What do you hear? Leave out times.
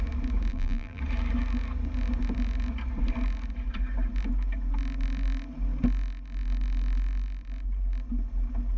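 Land Rover Series 2a engine running steadily under load while driving over a snowy trail, with a constant low drone and frequent short knocks and rattles from the body over bumps.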